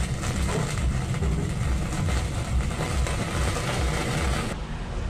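Pot of fish and kangkong soup simmering: a steady crackling hiss that cuts off abruptly about four and a half seconds in, leaving a faint low hum.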